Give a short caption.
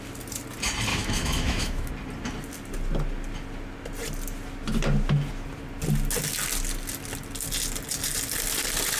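A trading card pack's foil wrapper being torn open and crumpled, in a run of rustling, tearing bursts as the cards are handled.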